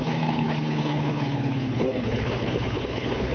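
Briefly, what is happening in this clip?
Kawasaki ZX-10R's inline-four engine at racing speed, its revs climbing and dropping sharply again and again as the rider changes gear.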